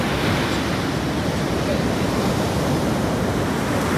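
Steady rushing wind noise on the phone's microphone, with no distinct firework bangs.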